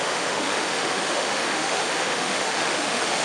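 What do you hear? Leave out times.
Heidelberg Speedmaster SM 102 F sheetfed offset printing press running in production, a loud, steady mechanical noise that holds at one level without letting up.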